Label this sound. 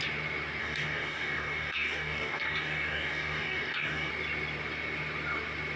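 spoon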